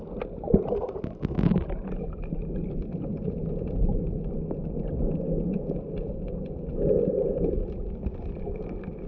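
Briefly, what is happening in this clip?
Muffled underwater sound from a snorkeler's camera just below the surface: water sloshing and gurgling in slow swells, with a faint steady thin whine and a few sharp knocks.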